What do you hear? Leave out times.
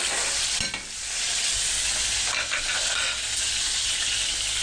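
Pork fat sizzling steadily as it renders in hot oil in a steel wok.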